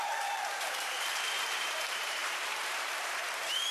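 Crowd applauding. A high whistle rises and then holds near the end.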